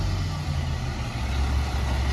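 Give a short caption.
Rear-loading garbage truck's engine running as the truck drives past, a steady low drone.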